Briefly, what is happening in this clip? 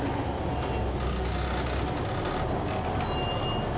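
A 2004 Neoplan AN459 articulated bus's Caterpillar C-9 diesel engine running, heard inside the cabin from the rear seats: a steady low rumble.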